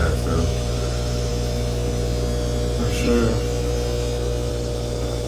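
Steady electrical hum with several fixed tones, from the fish room's aquarium equipment: air pumps running the sponge filters.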